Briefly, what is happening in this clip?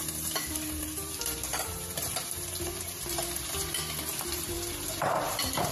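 Chopped vegetables and diced chicken sizzling in oil in a non-stick pot, stirred with a wooden spoon. A steady sizzle runs under many small knocks and scrapes of the spoon against the pot.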